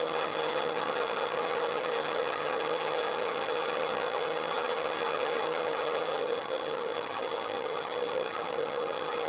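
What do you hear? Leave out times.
Metal lathe running under cut, its tool turning down the outside of a spinning steel drill-pipe section: a steady machine hum with a whine on top.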